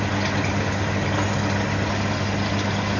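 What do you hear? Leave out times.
Steady electric hum of an aquarium pump running.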